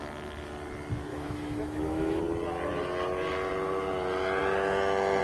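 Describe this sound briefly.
Piston engine of a radio-controlled P-51 Mustang model plane running steadily in flight with its propeller buzzing.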